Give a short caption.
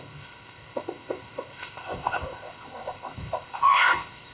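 Chickens clucking softly in short calls while foraging.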